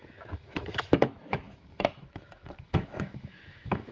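Handling noise: a quick run of light knocks, taps and rustles as objects and the camera are moved about.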